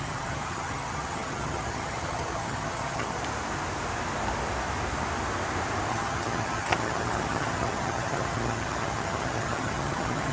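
Steady outdoor background noise: an even hiss with a low hum underneath, and a single faint click about seven seconds in.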